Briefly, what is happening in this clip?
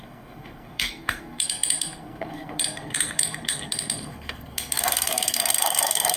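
A few small metal clicks and snaps as reel parts are fitted.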